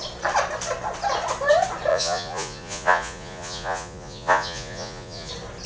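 A parrot making soft, low chatter and small wavering chirps, with scattered sharp clicks now and then.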